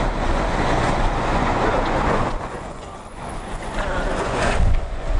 Staré Mesto, Slovenská republika - public transportation
Bratislava, Slovakia